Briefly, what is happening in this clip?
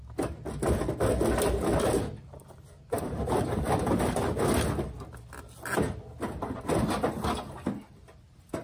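Steel front fender of a 1981 Camaro Z28 being wrenched and pried off the car by hand. There are irregular bursts of sheet metal scraping, creaking and clattering as the panel flexes and tears loose.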